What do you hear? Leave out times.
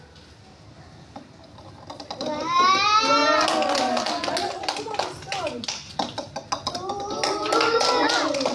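Children's voices calling out excitedly.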